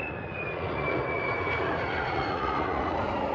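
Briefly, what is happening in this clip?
Mitsubishi F-2B fighter's single turbofan jet engine on approach with gear down, passing close.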